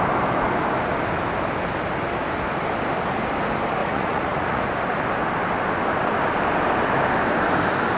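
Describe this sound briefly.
Cars driving past at close range on an asphalt road.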